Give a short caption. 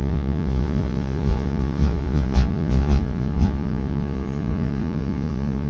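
Steady engine and road noise heard inside the cabin of a 2000 Porsche Boxster S under way at low speed, its 3.2-litre flat-six running behind the seats.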